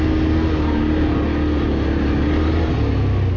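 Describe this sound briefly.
Quad bike (ATV) engine running under way, its pitch rising and falling again and again as the throttle is opened and eased, over a heavy low rumble.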